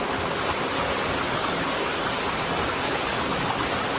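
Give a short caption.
Small waterfall pouring down a rock chute into a shallow pool.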